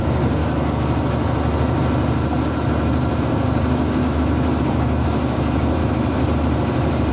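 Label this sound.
generator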